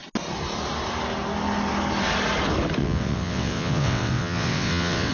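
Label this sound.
vehicle engine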